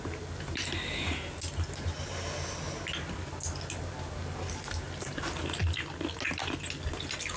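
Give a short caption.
Close-up eating sounds: sea snail shells clicking and clinking against a glass bowl while a spoon scrapes it, with wet chewing in between. A steady low hum runs underneath.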